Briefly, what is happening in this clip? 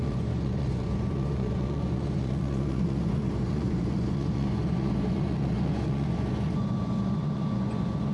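Fire engine's diesel engine running steadily at the scene.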